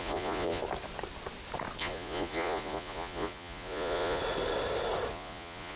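Close-up eating sounds: scattered wet mouth clicks and smacks as scrambled egg is eaten off a wooden spoon. About three and a half seconds in, a plastic sauce squeeze bottle squirts with a steady hiss for about a second and a half.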